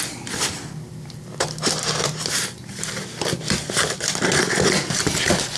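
Packing tape on a cardboard shipping box being cut with a knife and the box flaps pulled open, in a run of irregular scrapes, taps and crinkles, with a sharper crack about five seconds in.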